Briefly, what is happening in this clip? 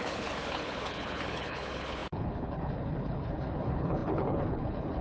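Car engine running close by.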